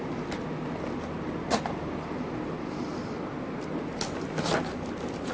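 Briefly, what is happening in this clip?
Cardboard retail box and its plastic inner tray handled by hand: scattered clicks, taps and scrapes as the box is turned.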